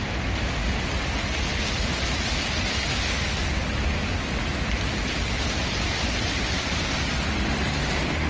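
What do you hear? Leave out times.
Steady hiss and splash of fountain water jets falling into a basin.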